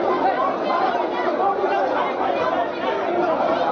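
Chatter of a dense crowd in a large indoor hall: many voices talking over one another in a steady mass, with no single voice standing out.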